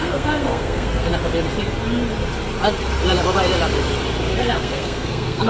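Indistinct talking, with the low rumble of a motor vehicle's engine passing in the street from about half a second in until near the end.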